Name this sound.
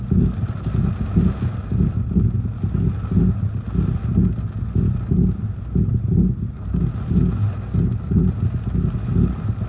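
wind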